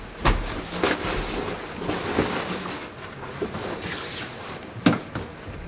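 Clothing rustling as a jacket is taken off and hung on a coat hook, with about six short soft knocks and clicks spread through it.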